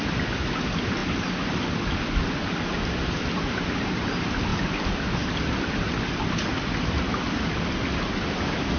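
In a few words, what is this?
cat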